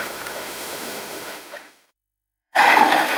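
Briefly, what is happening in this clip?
Canoe paddle strokes in calm lake water.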